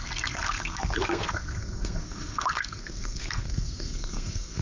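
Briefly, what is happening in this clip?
Water splashing and sloshing around a swimmer close to the microphone.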